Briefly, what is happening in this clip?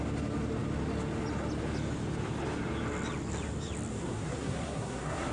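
Steady low rumble of motor vehicles and road traffic, with a faint hum.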